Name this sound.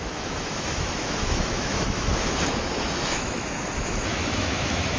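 river rapids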